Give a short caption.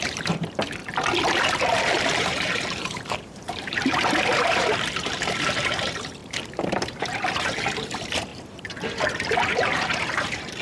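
Water sloshing, splashing and dripping in uneven bursts as raw chicken pieces are washed by hand in a large metal pot of water and lifted out.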